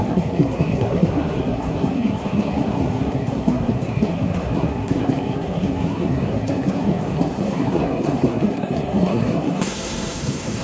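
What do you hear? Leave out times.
Passenger train coaches rolling past on the next track, their wheels clicking and clattering over the rail joints over a steady rumble.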